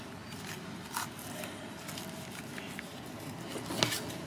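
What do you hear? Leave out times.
Knife cutting and scraping through a raw ostrich carcass, with meat and fat being pulled apart.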